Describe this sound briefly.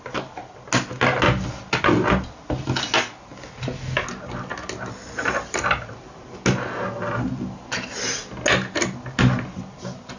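Plastic K'nex rods and connectors clicking as they are snapped together and set down on a wooden table: irregular sharp clicks and clatter.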